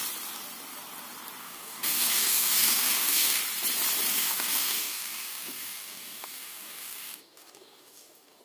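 Water poured from a bottle into a hot iron kadhai, hissing and sizzling as it hits the hot metal and splashes. It gets sharply louder about one and a half seconds in, then fades and cuts off abruptly near the end.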